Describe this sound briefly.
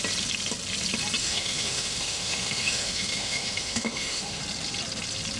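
Brinjal (eggplant) pieces sizzling in hot oil in a metal kadai, a steady hiss, with a few sharp clicks of the metal spatula against the pan as the fried pieces are lifted out.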